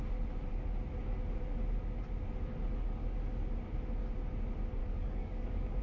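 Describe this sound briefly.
John Deere 9760 combine running steadily under load while harvesting soybeans, a constant engine and machinery hum.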